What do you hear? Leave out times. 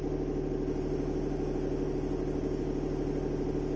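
A 120-ton hydraulic press's power unit running with a steady low hum.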